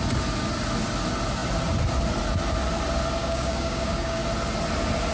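Belt conveyor running at its top speed, its inverter-driven drive motor giving a steady whine over a running hum. A few soft low thumps come through it.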